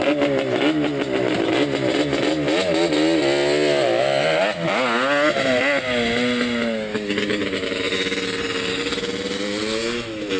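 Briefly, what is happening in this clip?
Yamaha sport ATV engine revving as it is ridden hard, its pitch climbing and dropping again and again as the throttle is worked and gears change.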